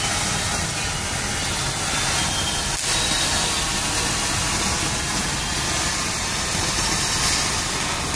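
Firework fountain spraying sparks with a steady hiss and crackling, and one sharper pop about two and a half seconds in.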